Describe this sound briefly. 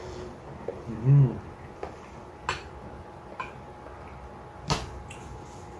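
Kitchen handling sounds while cooking.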